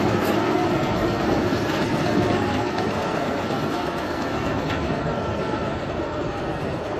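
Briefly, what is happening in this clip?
Queensland Rail heritage diesel locomotives passing slowly at close range, their engines running with a low rumble along with the wheels on the rails.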